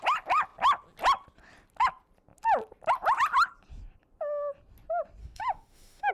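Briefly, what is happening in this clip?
A person's voice imitating puppy yips and barks.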